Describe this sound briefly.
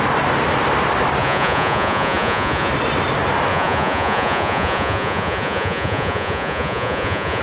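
Loaded coal hopper cars of a long freight train rolling steadily over a stone-arch bridge, heard at a distance as a continuous rumble of wheels on rail.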